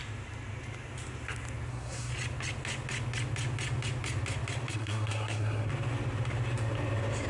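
A spoon scraping and tapping as ghee is scooped from a container into an aluminium pot of sliced onions, with a quick run of light clicks in the middle, over a steady low hum.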